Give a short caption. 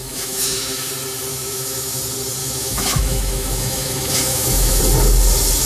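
Steam locomotive letting off steam: a steady hiss that surges several times, over a deep rumble that comes and goes.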